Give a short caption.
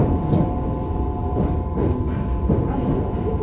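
Onboard running sound of a Yokohama Municipal Subway 3000A-series car with a Mitsubishi GTO-VVVF inverter: wheels on rail under a dense rumble with steady whining tones.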